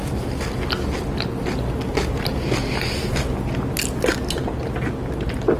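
Close-miked mouth sounds of eating: chewing with scattered small clicks. About three and a half seconds in she starts sipping a drink through a straw, and a couple of sharper clicks come then and near the end, all over a steady low background hum.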